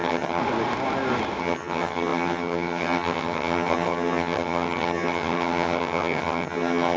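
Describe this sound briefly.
Muffled AM radio talk playing through the car's speakers, heard inside the moving car over steady road noise.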